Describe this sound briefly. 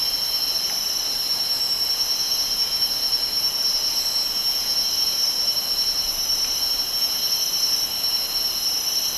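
Steady chorus of tropical forest insects: several high-pitched buzzing tones held at once.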